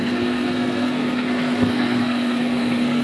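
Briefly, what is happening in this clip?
John Deere tractor running steadily under load, driving a Krone round baler through its PTO shaft as the pickup takes in a heavy windrow.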